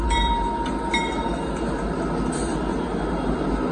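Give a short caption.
Union Pacific diesel freight locomotives passing close by, a heavy low rumble of engines and wheels on the rails.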